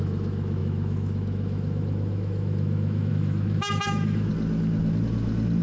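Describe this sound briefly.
Turbocharged BMW M52 inline-six in an E30 running through a new 3-inch stainless turbo-back exhaust.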